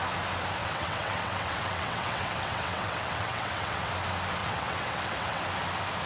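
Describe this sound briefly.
Steady rush of churning water from a riverboat's wake, over the low, even drone of the boat's engine.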